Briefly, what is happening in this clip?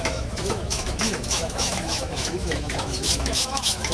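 Knife scraping scales off a large black pomfret on a wooden chopping block: many quick, short scraping strokes, with voices chattering in the background.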